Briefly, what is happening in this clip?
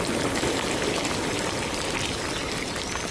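Broth boiling hard in a large aluminium pot over a wood fire.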